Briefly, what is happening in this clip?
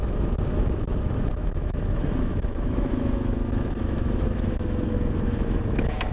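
Kawasaki KLR 650 dual-sport motorcycle being ridden: its single-cylinder engine running under a heavy low wind rumble on the microphone.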